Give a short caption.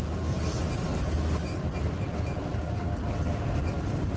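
Intercity bus diesel engine running at cruising speed on the highway, heard from the driver's cab: a steady low drone with a faint whine that drifts slowly in pitch.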